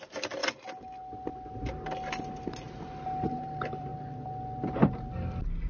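Car key clicking into the ignition, then the car starting and running. A steady high tone sounds for about five seconds over the low hum of the engine.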